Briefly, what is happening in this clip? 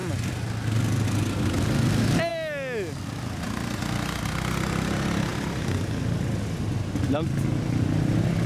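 Small vehicle engines running close by.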